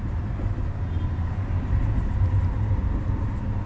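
Steady low background rumble with a faint steady high tone.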